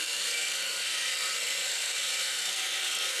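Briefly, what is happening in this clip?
Oak spinning on a wood lathe and cut with a half-inch spindle gouge: a steady shaving hiss over the lathe's hum.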